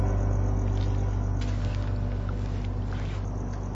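A low, steady rumbling drone that slowly fades, with faint hissy rustles above it.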